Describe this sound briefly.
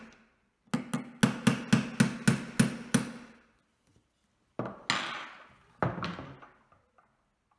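Small hammer tapping a brass drift punch to drive a pin into the action body of a .310 Martini Cadet rifle.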